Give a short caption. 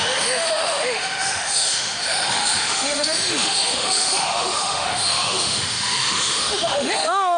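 Basketball game sound in a large echoing gym: a basketball bouncing on the hardwood court amid voices from players and spectators, with no break in the noise.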